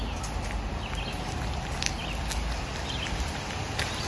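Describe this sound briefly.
Outdoor background noise.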